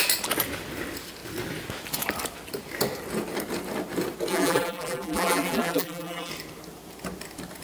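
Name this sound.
laminating roller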